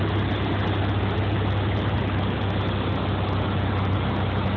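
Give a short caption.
Thorpedo light sport aircraft's piston engine and propeller running steadily at cruise or approach power, heard inside the cockpit as a loud, even drone with a constant low hum.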